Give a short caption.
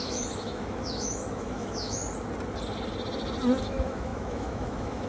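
Honeybees buzzing steadily around an opened hive.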